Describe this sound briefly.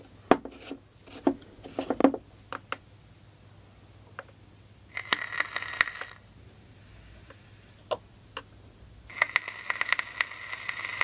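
Plastic and metal clicks and knocks as a rebuildable tank is pressed into a box mod.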